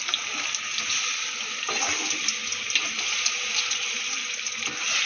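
Sliced green mango and sugar sizzling in a hot pan on a gas flame while being stirred with a spatula, with light scraping clicks. The sugar is melting down without any water added.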